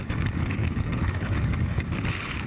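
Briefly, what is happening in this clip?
Freefall wind rushing over a helmet-mounted camera's microphone: a loud, steady rumble and hiss that rises and falls a little.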